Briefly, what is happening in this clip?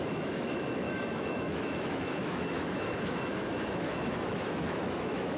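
Freight train cars rolling past, a steady loud rumble of wheels on rail with clickety-clack, and a few thin steady high-pitched tones over it.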